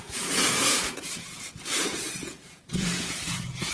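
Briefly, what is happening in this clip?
Knitted wool hat rubbing and rustling against a styrofoam mannequin head as hands pull it down and smooth it into place, in several short spurts.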